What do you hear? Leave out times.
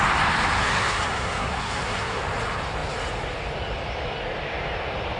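Boeing 737-900ER's CFM56-7B turbofan engines at takeoff thrust: a loud, continuous jet roar as the airliner rolls, lifts off and climbs away.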